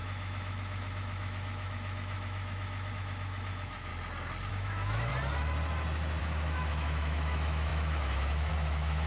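International Farmall 706 tractor's six-cylinder diesel engine running at a low, steady speed as the tractor is driven, then rising in pitch and getting louder about five seconds in as it is throttled up, holding at the higher speed.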